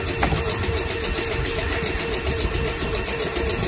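A South Western Railway electric train standing at the platform with its doors shut, its onboard equipment giving a steady hum over a low rumble.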